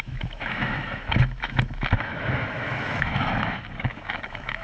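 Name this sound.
surf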